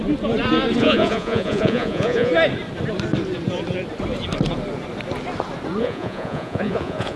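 Distant shouts and calls of football players on the pitch, with a sharp thud of a football being kicked about four seconds in, and a smaller one just before it.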